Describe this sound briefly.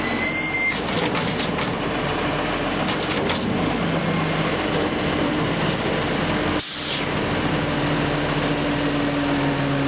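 Sterling rubbish truck at work: the diesel engine runs steadily under a hydraulic whine as the loader bucket lifts and tips its load into the body, with air-brake hisses.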